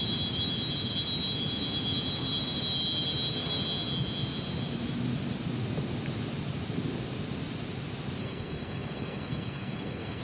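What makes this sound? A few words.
altar bell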